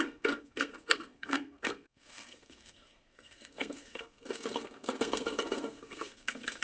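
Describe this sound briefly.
The metal body of an old Demon Type 235 kerosene camping stove is knocked and shaken. First comes a run of sharp knocks.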